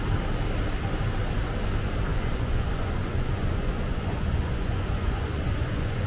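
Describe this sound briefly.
Steady city street noise: a continuous low traffic rumble with an even hiss over it.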